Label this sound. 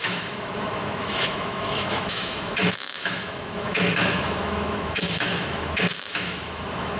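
welder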